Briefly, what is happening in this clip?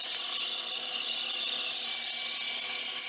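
14-inch bandsaw running steadily while its blade cuts through a thin wooden blank on a circle-cutting jig, trimming off the blank's corners to rough out a circle.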